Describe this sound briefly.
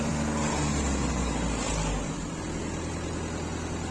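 Mahindra tractor's diesel engine running as the tractor drives through water, with a steady rush of splashing water.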